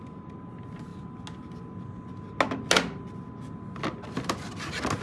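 Handling noise while unboxing: scattered clicks and knocks of a device and its parts being picked up and moved, the loudest two about two and a half seconds in, with several lighter taps later.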